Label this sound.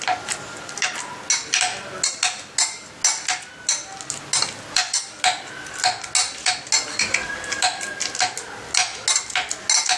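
spoon on glass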